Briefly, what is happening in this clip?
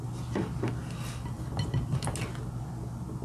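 Slime being squeezed, folded and stretched by hand.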